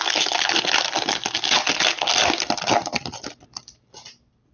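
A 2020 Donruss Football trading card pack's wrapper being torn open and crinkled, a dense crackle lasting about three and a half seconds, followed by a few faint clicks as the cards are handled.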